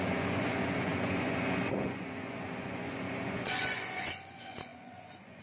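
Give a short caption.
Bamboo satay-skewer slicing machine running with a steady hum while bamboo is fed through its rollers, with a few sharp clacks.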